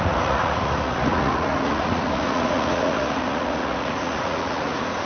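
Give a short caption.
Large Caterpillar hydraulic excavator's diesel engine running steadily under load as the bucket digs into broken rock, a constant drone with a low hum in it.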